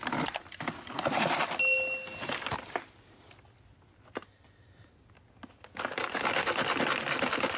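Crackling and rustling of dry leaf litter and twigs and a plastic water bottle being handled close to the ground, in two spells with a quiet stretch between. A short steady beep-like tone sounds about one and a half seconds in.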